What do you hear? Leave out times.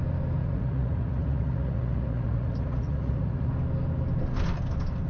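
Volvo FH 540 truck's six-cylinder diesel engine running steadily while driving, with tyre and road noise and a few light clicks.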